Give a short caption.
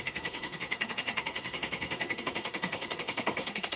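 Gouge cutting the outside of a wet wood bowl blank spinning on a Laguna lathe, a loud rapid rattling cut.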